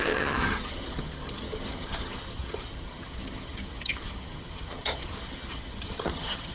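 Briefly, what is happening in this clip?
A woman's strained, breathy exhalations through the mouth, reacting to the burning heat of raw garlic.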